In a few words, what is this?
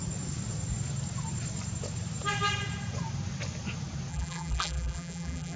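vehicle horn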